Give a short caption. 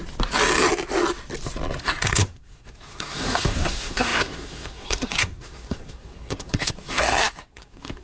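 Cardboard box being opened by hand.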